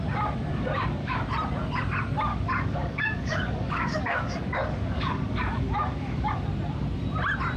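Dogs barking and yipping, short overlapping barks of different pitches several times a second, over a steady low background noise.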